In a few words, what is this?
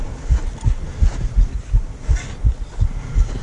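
footsteps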